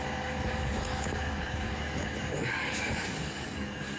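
Anatol Solutions Mini conveyor dryer running just after being switched on: a steady machine hum from its fan and belt drive, with a brief hiss about two and a half seconds in.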